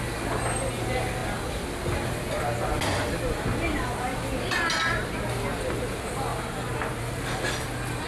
石牌自強市場, Taipei City - Traditional markets
Beitou District, Taipei City, Taiwan, 3 November 2012, 10:19